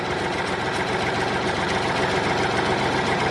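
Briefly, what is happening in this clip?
An engine idling steadily with a fast, even chug, a tractor engine sound laid over the toy tractor footage.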